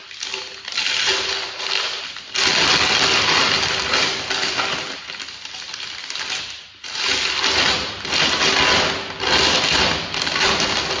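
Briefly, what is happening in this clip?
Clear plastic bag crinkling and rustling as gloved hands turn a sneaker around inside it, a dense run of small crackles that swells and eases.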